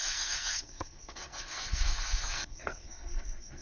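Hand sanding block rubbing over a small plywood part, a glued pair of wing-mounting braces being sanded down to fit: one short stroke at the start, then a longer one from about one second to two and a half seconds in.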